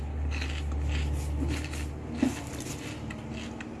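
Crunchy cassava-starch puffs (biscoito de polvilho) being chewed: faint, irregular crunches over a steady low hum.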